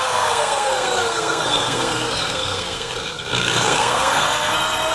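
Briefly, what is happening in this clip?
Electric wire wheel running at speed while corroded steel brake banjo bolts are held against it, a steady motor whine with the wire brushing over metal.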